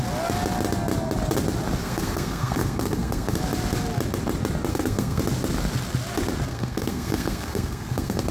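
Aerial fireworks bursting overhead: a rapid, irregular run of sharp bangs and crackles, several a second, without a pause.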